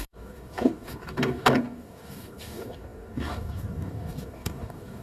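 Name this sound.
honeybees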